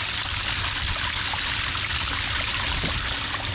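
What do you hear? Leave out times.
Small water cascade pouring steadily into sand, a continuous trickling flow.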